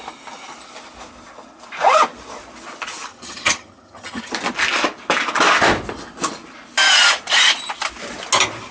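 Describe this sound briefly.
Cordless drill-driver running in bursts, turning sheet-metal screws on a gas furnace cabinet, with metal clinks and rattles between the runs.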